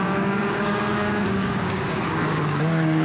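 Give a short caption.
A pack of scrambler-class race cars running laps on an asphalt oval, several engines at once. Their pitch falls and rises again and again as cars lift into the turn, accelerate out and pass by.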